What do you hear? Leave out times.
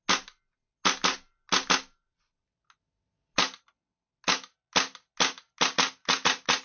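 Tokyo Marui USP9 gas blowback airsoft pistol firing off its remaining gas.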